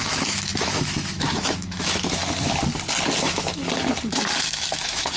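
Plastic bags and packets rustling and crinkling, with light irregular knocks, as items are handled and searched through.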